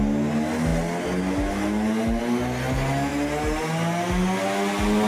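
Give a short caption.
Turbocharged swapped engine in a Nissan Skyline R32 making a long pull on a chassis dyno, its note climbing steadily in pitch as the revs rise under load.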